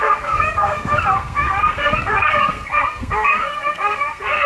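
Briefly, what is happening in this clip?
A pack of Swiss hounds (Schweizer Laufhunde) baying in chorus, many voices overlapping without a break, the cry of scent hounds giving tongue.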